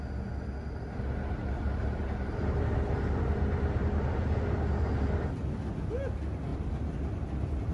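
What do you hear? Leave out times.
Low, steady rumble of large ship and tug engines with churning propeller wash in a canal lock.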